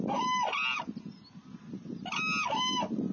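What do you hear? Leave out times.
Black-necked cranes calling: loud, ringing calls in quick pairs.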